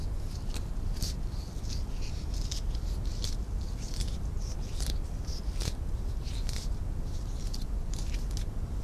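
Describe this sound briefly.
Hand sounds made with long manicured fingernails: scratching and brushing in short, irregular strokes, with a few sharp clicks.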